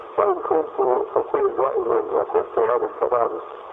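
Speech only: a man talking in an old recording with a thin, telephone-like sound.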